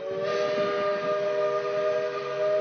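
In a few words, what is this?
steam whistle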